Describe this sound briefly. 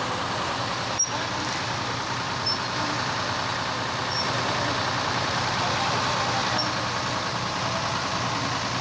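Decorated passenger coach close by: its engine running steadily, with horn toots and people's voices in a busy mix.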